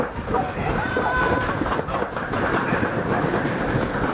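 Toboggan sled running fast down a stainless-steel slide track: a steady, loud rumbling rattle of the sled on the metal. A brief high note sounds about a second in.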